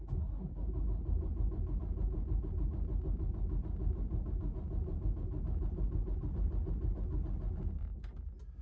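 Detroit DD15 diesel cranked on its starter without firing, a steady pulsing churn that starts about half a second in and cuts off by itself near the end: an automatic relative compression test, on an engine with weak compression in cylinder six.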